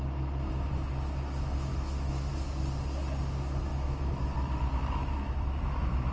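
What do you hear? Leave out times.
Diesel engine of a Bobcat T180 compact track loader running.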